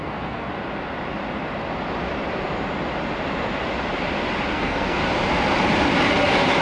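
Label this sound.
freight train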